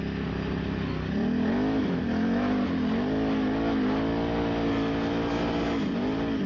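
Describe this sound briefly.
Can-Am Renegade X mr 1000R ATV's V-twin engine running under way, its pitch rising and falling again and again as the throttle is opened and eased off, over a low rumble of wind on the microphone.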